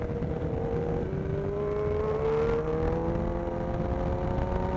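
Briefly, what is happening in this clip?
Kawasaki ZX-10R's inline-four engine at track speed, heard onboard.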